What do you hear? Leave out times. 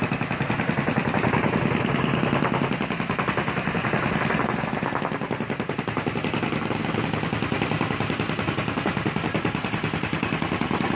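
Two jumping-jack tamping rammers running together, their engines driving the feet into gravel in a fast, steady rattle of blows.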